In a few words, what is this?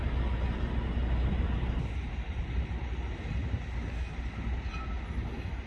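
rumble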